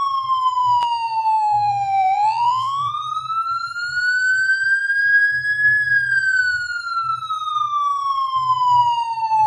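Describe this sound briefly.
Siren running through three patterns.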